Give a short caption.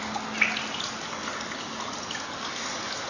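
Steady fine rain falling and dripping, with many single drops tapping close by. Short, faint bird chirps come through now and then.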